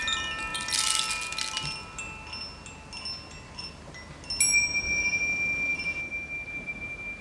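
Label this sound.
chimes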